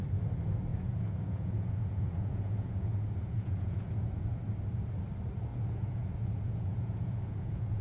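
Hurricane wind and rain, heard as a steady low roar with no separate gusts or impacts standing out.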